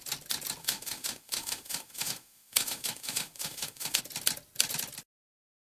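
Typewriter keys being typed in a rapid, uneven run of clicks, with a short lull about halfway through. It stops abruptly a little after five seconds.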